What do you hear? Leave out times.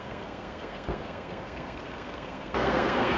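Steady rushing of flowing river water.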